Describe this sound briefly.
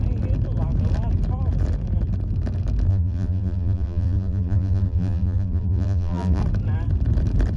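Steady low rumble of a car being driven, heard from inside the cabin: road and engine noise. A voice comes in faintly now and then.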